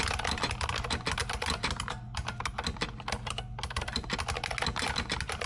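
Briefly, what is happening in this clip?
Fast, continuous typing on an IBM Model M keyboard: its buckling-spring keys clack in a dense stream, with a few short pauses.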